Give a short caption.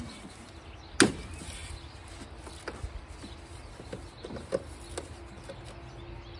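Scattered light knocks and clicks.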